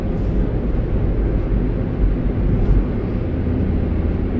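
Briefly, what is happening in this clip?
Road and engine noise heard inside a moving car's cabin: a steady low rumble with a faint steady hum.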